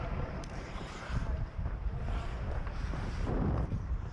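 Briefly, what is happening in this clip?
Ice hockey skates scraping and carving on the ice as the player skates, with frequent knocks and clicks of the stick blade on the puck and ice.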